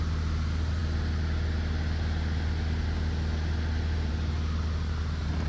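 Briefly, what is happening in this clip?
Light aircraft's piston engine and propeller heard inside the cabin.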